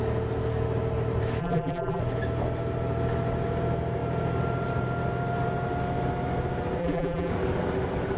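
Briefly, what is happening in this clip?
Cabin of a New Flyer D60LFR articulated diesel bus cruising at freeway speed: the steady low drone of its Cummins ISL9 engine and Allison transmission under road and tyre noise.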